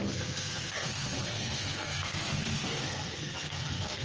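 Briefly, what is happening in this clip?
A whole-wheat puri deep-frying in hot oil in a kadhai: a steady sizzle with scattered sharp pops and crackles, a few of them louder.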